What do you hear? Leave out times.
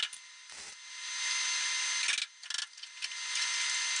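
MIG welder stitch-welding a sheet-steel patch into a truck cab's lower door pillar.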